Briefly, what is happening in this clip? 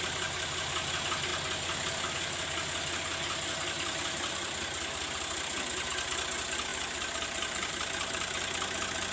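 Fiat 480 tractor's original three-cylinder diesel engine idling steadily.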